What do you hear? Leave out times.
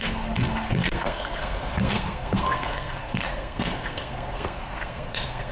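A person chewing and biting mouthfuls of nasi Padang (rice with beef rendang) close to the microphone, with irregular sharp mouth clicks throughout.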